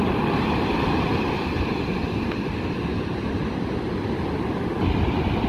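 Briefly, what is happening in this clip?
Ocean surf breaking and washing in a continuous steady rush, with wind rumbling on the microphone.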